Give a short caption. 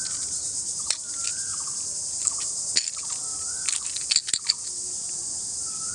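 Clicks and taps of hands handling a small plastic toy candy container: the clear round lid is pried and lifted and the small candies shift inside.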